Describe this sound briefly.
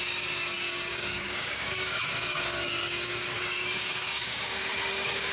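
Table saw ripping a wide edge-glued wooden tabletop panel fed along the fence.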